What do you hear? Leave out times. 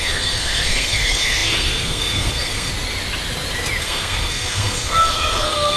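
Dawn chorus: many birds chirping and trilling over a low rumble of background noise.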